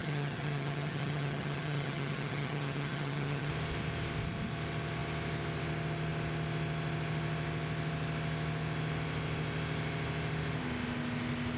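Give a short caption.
Terex T560 truck crane's engine running at raised speed to drive the hydraulics while the boom is raised and swung.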